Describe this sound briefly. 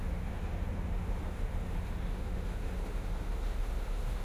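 A moored sightseeing water bus's engine idling with a steady low hum. Water splashes from a discharge outlet in its hull into the canal.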